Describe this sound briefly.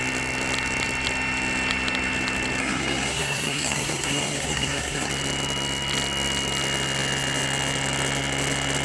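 Electric motor and propeller of a GWS Slow Stick model plane heard from on board in flight: a steady high whine over a low buzz.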